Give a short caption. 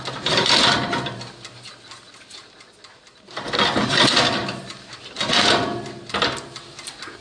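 The door of a countertop electric oven opening and a metal pizza pan scraping and rattling on the oven's wire rack as it is pulled out.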